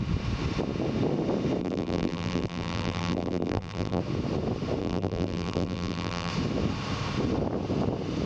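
Case excavator's diesel engine running steadily as the machine works against a building wall, with a brief dip about three and a half seconds in.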